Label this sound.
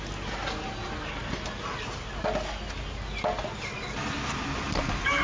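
rooster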